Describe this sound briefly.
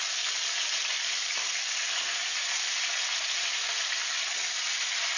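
Raw chicken pieces frying in hot mustard oil in a kadai: a loud, steady sizzle, with a couple of faint knocks.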